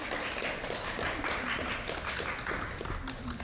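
A small group of people applauding, a fairly quiet patter of many quick, uneven hand claps.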